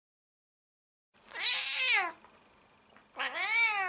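A cat meows twice. The first meow comes about one and a half seconds in and the second near the end. Each is a drawn-out call, and the second rises and then falls in pitch.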